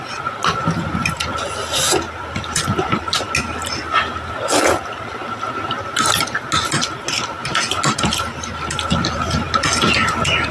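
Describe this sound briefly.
Forks clicking and scraping against a ceramic plate at irregular moments, with chewing as Maggi noodles are eaten, over a steady faint high hum.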